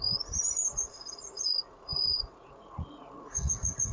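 E-bike brakes squealing in short high-pitched bursts, one rising in pitch and a fast stuttering one near the end, with wind rumbling on the microphone. The brakes are very squeaky.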